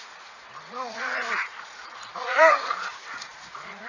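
A dog whining twice in short bursts while playing with a large stick, once about a second in and again in the middle.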